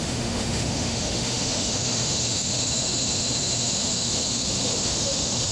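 Steady high drone of insects, even and unbroken, over a low rumbling background.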